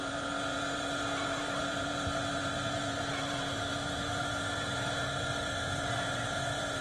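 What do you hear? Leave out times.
A steady machine hum with several steady tones held at an even level throughout, like a motor running without pause.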